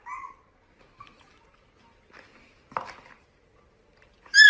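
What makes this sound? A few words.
puppy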